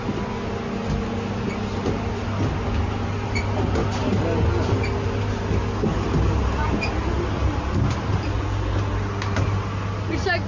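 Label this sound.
airliner cabin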